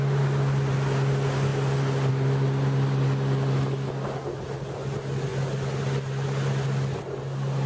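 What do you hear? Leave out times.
Jet ski engine running steadily at cruising speed, with water rushing past and wind buffeting the microphone.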